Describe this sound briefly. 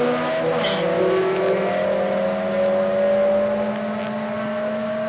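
Two drag-racing hatchbacks, one a Honda Civic, accelerating hard down the strip: their engines rev up in pitch, drop back at each gear change and climb again, slowly fading as the cars pull away.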